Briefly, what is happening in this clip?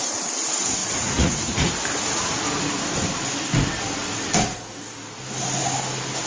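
Steam shower cabin's body jets spraying water against the glass, a steady hiss.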